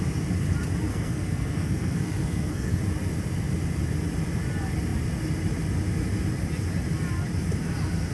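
Steady cabin noise inside a Boeing 747 airliner on its descent: a constant low rumble of engines and rushing air.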